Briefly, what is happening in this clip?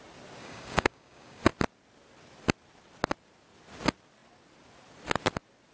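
A string of about a dozen sharp clicks or knocks at irregular intervals, some in quick pairs, over a faint hiss that swells between them.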